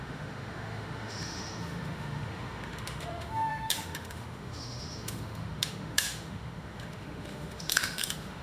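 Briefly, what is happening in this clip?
Sharp snaps and cracks as pieces of a spiral seashell's wall are broken off with small cutting pliers, several single snaps at irregular intervals with pauses between.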